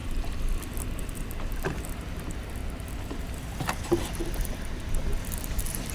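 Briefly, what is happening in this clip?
Wind buffeting the microphone on a bass boat: a low, uneven rumble.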